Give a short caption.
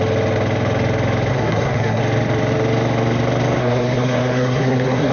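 Vehicle engine running steadily while driving.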